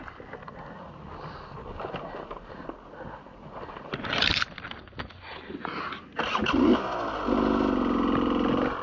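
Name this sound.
dirt bike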